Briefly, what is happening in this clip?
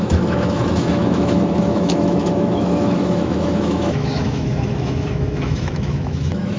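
Steady mechanical hum of a supermarket's glass-door refrigerated display cases.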